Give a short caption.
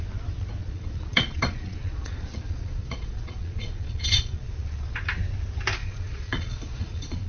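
Screwdriver turning out the screws of a ceiling fan's motor housing: scattered light metal clicks and clinks at irregular moments.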